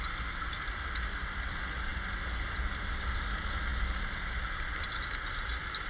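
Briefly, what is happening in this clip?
Underwater noise picked up by a camera on a towed bottom-trawl net: a steady low rumble and hiss of the net moving through the water.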